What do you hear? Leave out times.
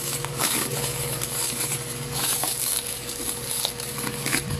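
Thin clear plastic wrap and bubble wrap crinkling and crackling as hands peel the plastic off a squeeze tube of facial wash.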